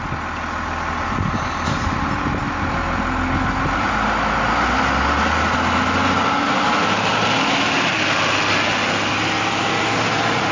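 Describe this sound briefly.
Bus diesel engines running close by as buses move off.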